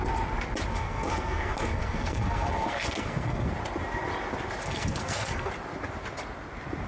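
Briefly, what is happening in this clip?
Footsteps on paving stones.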